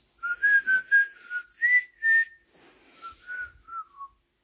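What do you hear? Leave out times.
A Pomspitz (Pomeranian-Spitz mix) dog whining in short, high, slightly sliding notes, in three clusters with breaths and sniffs between them.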